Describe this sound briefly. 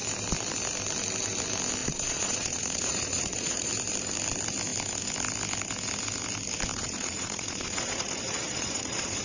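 MIG welding arc.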